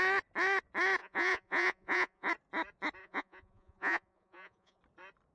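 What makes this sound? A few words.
duck call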